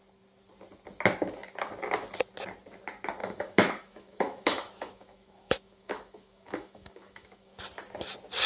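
Cat biting and gnawing at a rigid plastic clamshell container, making irregular plastic crackles and sharp clicks that begin about half a second in.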